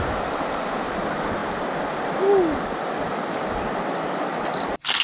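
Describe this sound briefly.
Steady rush of a shallow river's current, with a few low bumps.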